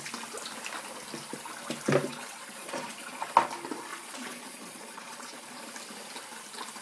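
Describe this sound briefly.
Kitchen tap running steadily into a sink while a glass is rinsed by hand under the stream, with a few sharp knocks and clinks of the dishes being handled.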